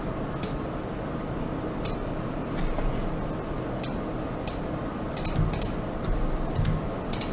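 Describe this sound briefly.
Irregular sharp clicks of a computer mouse and keyboard, about twenty scattered through the stretch, over a low steady room hum.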